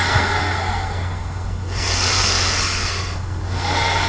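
A woman's slow, faint breathing through the nose, about three breaths in and out, each about a second long, over a steady low hum.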